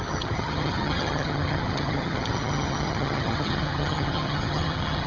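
Steady road traffic noise from passing cars, a low, even rumble with no single vehicle standing out.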